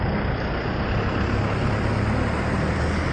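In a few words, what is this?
road traffic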